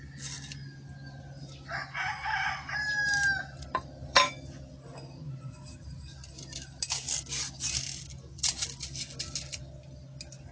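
A rooster crows once, a call of nearly two seconds that ends on a held, slightly falling note. Sharp clicks and clinks of a tape measure and steel pipe being handled follow: one loud click shortly after, then a quick run of clicks later on.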